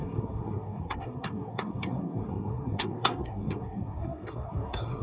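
Irregular sharp metallic clicks, about ten, as the rear drum brake's adjuster ratchet is turned with a long tool to back off over-tight brakes. A low steady hum runs underneath.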